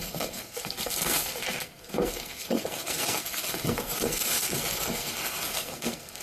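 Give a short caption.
Clear plastic wrapping being peeled and crinkled off a cardboard product box, with scattered crackles and handling clicks.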